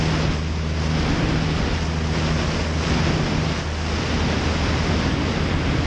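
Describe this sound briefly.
Steady wind rush buffeting an Ikarus C42 ultralight's wing-mounted microphone in flight, over the continuous low drone of its engine and propeller.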